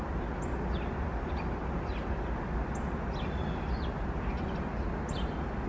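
Outdoor ambience: a steady low rumble with small birds chirping in short, high, quick notes, about two a second.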